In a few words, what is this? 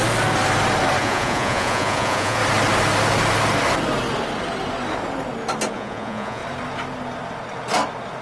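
bulldozer engine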